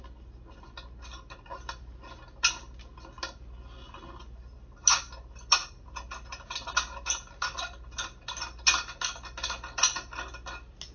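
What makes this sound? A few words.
light fixture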